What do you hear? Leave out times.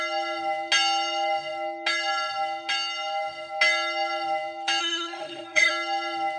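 A single bronze church bell swung by an electric drive in the Friulian 'a slancio' style.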